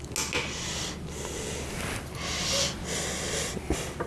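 Two light clicks in quick succession, then soft breaths.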